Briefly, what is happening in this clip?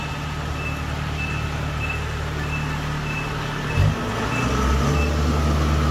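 Kubota DC-70 combine harvester's diesel engine running as the machine is driven.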